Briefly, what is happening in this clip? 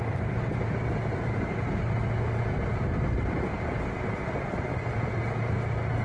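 Steady low rumble of a motor vehicle driving.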